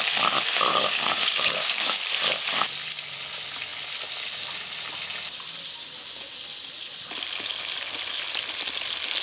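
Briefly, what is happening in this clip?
Snakehead (shol) fish pieces frying in hot oil in a karai: a steady sizzle.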